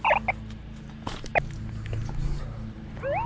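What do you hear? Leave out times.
Metal detector target tones: several short beeps of differing pitch as the coil passes over buried metal, over a steady low hum.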